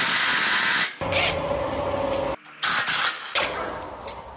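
Air ratchet running on a brake caliper bolt in three bursts: a steady hiss of exhaust air for about a second, a second burst with a steady whine, and a short third one. Faint rubbing and clicks follow as the loosened bolt is drawn out by hand.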